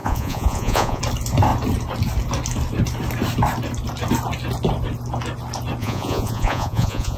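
Almost-four-week-old puppies faintly lapping and smacking at gruel in a steel pan at their first meal, with many small scattered clicks over a low steady hum.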